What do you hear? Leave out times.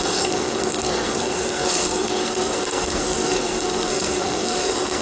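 Butter sizzling as it melts and foams in a hot stainless steel frying pan while a knife pushes it around.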